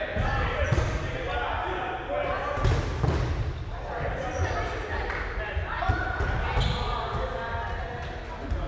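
Dodgeballs being thrown and bouncing and thudding on a wooden gym floor, with scattered short impacts throughout, over players' voices calling out. The sound echoes in a large gymnasium.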